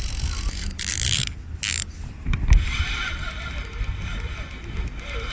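Daiwa Certate spinning reel being cranked, a run of fine rapid ticks as line is wound in on a hooked trout, with a steady low rumble over the microphone and two short rustling bursts about a second in.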